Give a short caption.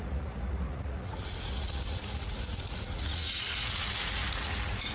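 A metal utensil beats eggs against a ceramic bowl.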